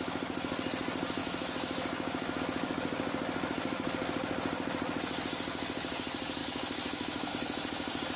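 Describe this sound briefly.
Single-cylinder diesel engine running steadily, driving a circular sawmill blade; the hiss of the blade cutting medang timber comes in three long stretches as boards are pushed through.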